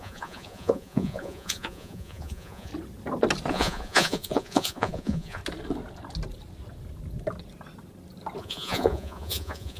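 Small fishing boat drifting at sea: water moving against the hull over a low rumble, with scattered knocks and clicks from rods, reels and gear handled aboard, busiest about three to five seconds in.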